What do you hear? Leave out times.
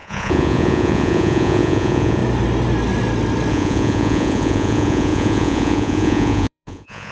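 Truck engine running steadily, broken by abrupt cuts.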